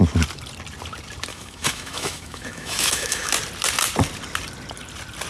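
Shallow creek trickling over rocks, steady and faint, with a run of sharp crackles and knocks about one and a half to four seconds in.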